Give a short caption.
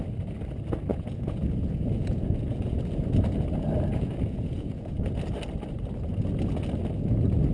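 Wind buffeting a helmet-mounted camera during a fast downhill mountain-bike descent, mixed with the rattle of the bike and its tyres over a rough dirt trail.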